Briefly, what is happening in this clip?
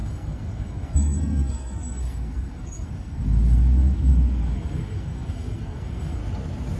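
Ford Mustang Bullitt's V8 exhaust rumbling low as the car moves slowly, swelling in several short surges of throttle.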